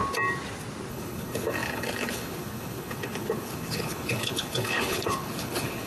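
Metal clinks, clicks and scrapes of brake pads and their spring clips being handled in the rear brake caliper bracket of a 2017 Kia Sedona. Two sharp, briefly ringing clinks come near the start, then a cluster of lighter clicks and taps about halfway through.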